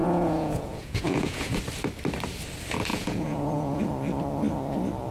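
Domestic kitten giving a low, drawn-out growl with a toy in her mouth, then, after a spell of sharp scratchy clicks and rustles, a second long growl starting about halfway through.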